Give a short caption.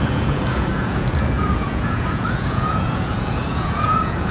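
Steady low rumble of distant road traffic, with faint short whistling glides over it.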